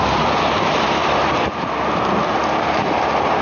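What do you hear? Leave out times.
Cars passing at speed one after another, among them classic open sports cars. Each engine swells as it approaches and falls away as it passes.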